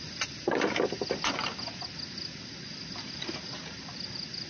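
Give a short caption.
A series of sharp knocks: a few scattered.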